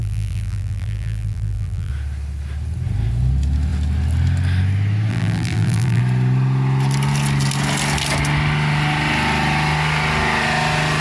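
A Ram 3/4-ton pickup's engine running low, then revving up about two and a half seconds in as the truck drives down a sandy rutted bank, and holding a steady higher pitch. A few sharp crackles come near the middle.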